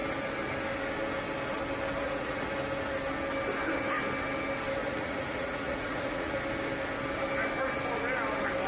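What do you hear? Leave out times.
Steady mechanical hum from nearby machinery, holding several constant pitches at an even level.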